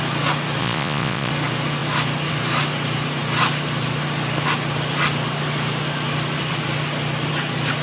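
Pencil drawing on a sheet of paper: faint, irregular scratches of short and longer strokes, over a steady low hum.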